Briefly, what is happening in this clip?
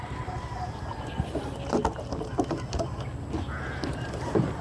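A catfish flopping on bamboo dock slats.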